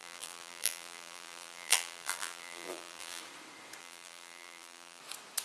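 Small curved scissors snipping a homemade flour nail extension: sharp clicks, a few spaced out and then a quick run of snips near the end.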